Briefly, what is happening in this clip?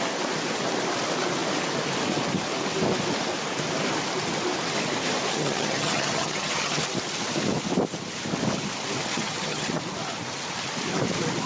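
A car driving through deep muddy floodwater: water spraying and splashing against its side and wheel in a steady rush, with wind buffeting the microphone.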